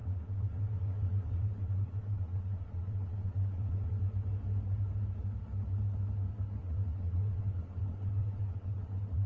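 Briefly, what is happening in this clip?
Siemens iQ700 WM16XGH1GB front-loading washing machine in its final spin, the drum turning steadily with a low, even hum.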